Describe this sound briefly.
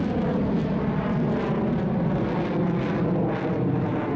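Engine noise of a USAF F-16 fighter jet (General Electric F110 turbofan) at high power as it pulls up and climbs away.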